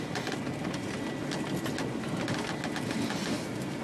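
Inside the cab of a 1989 Ford F-350 4WD truck driving slowly over a snowy trail: a steady low engine and road rumble with scattered clicks and knocks.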